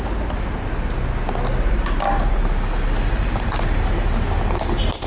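Hands opening a small cardboard box and handling its packaging: scattered rustles and light clicks.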